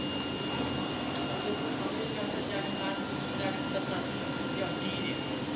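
Auto-feed flatbed cutting table running: a steady loud rushing hum from its vacuum suction bed, with a few constant high whine tones laid over it.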